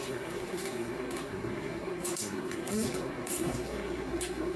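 Crisp tortilla chips and taco shells crunching between the teeth while eating: a scatter of short, sharp crunches spread through, over a steady low hum.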